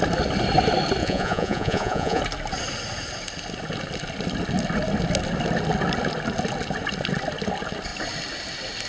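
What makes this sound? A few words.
scuba bubbles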